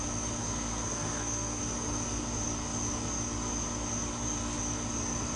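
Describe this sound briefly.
Steady chorus of night insects, a continuous high trill, over a low steady hum.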